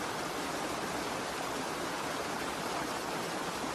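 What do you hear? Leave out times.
Steady rush of water pouring down a cascading, terraced waterfall.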